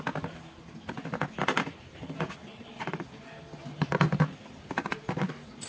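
Pen tip scratching and tapping on a sheet laid over a plastic board as it marks around a hole. It comes as irregular clusters of short scratchy clicks.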